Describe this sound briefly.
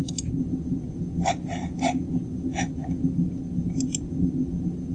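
Computer mouse clicks at irregular intervals, some in quick runs of two or three, over a faint steady low hum.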